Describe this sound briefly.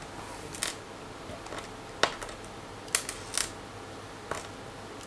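Small Phillips screwdriver working the bottom-cover screws of a Toshiba Tecra Z40-B laptop: scattered light clicks and taps as the tip seats in and turns the screws, about seven in all.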